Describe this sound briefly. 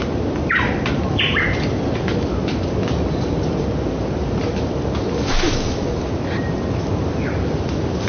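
Jungle ambience: a steady, rapidly pulsing high insect trill over a low hiss.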